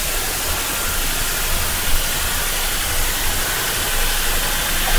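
Steady hiss with a low, uneven rumble underneath: the background noise of a voice-over recording while a render runs.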